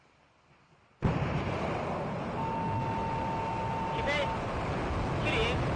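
Long March 5 rocket engines at liftoff: loud, dense rumbling noise that cuts in suddenly about half a second in and holds steady, with a brief steady beep in the middle.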